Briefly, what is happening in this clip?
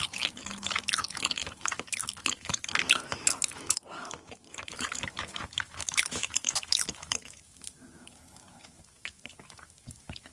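Close-miked chewing of raw tuna sashimi.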